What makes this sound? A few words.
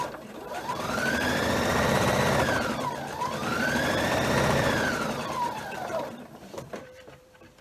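sewing machine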